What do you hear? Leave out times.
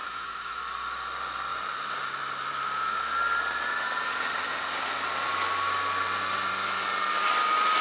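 Yamaha XJ6S's inline-four engine running while riding, heard through a strong rush of wind over the bike-mounted camera.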